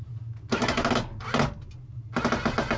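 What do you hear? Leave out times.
A power driver removing screws from under a worktop, running in two bursts of fast rattling.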